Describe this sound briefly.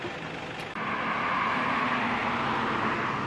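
Road traffic noise from vehicles going by on a street.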